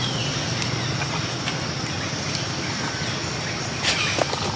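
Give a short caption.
Outdoor ambience: a steady high-pitched insect drone.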